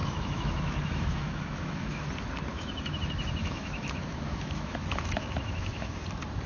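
Marsh wildlife calling: a rapid ticking trill about a second long, repeated every two seconds or so, over a steady high whine and a low rumble of wind.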